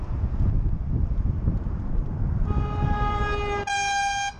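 A horn sounds twice in quick succession: a steady tone of about a second, then straight after it a louder, higher blast of about half a second that cuts off suddenly. Wind noise on the microphone and traffic rumble run underneath.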